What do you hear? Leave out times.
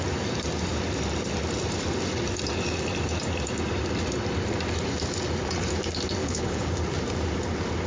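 Battered tofu pieces deep-frying in a small pot of hot oil: a dense sizzling hiss full of small crackles.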